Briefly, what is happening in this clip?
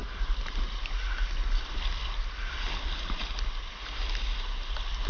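Wind buffeting the microphone in a steady low rumble, over the hiss and splash of water rushing past the nose of a windsurf board under sail, with a few small knocks.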